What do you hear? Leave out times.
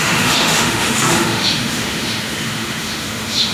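Shallow water sloshing and splashing in several bursts as someone wades and gropes in it by hand for fish.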